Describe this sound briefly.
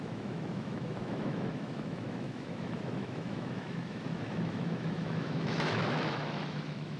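Twin-engine B-25 Mitchell bomber's engines droning as the damaged plane comes in low to crash-land.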